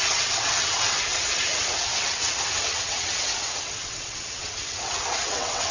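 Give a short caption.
Pressure washer spraying water onto a wet rug.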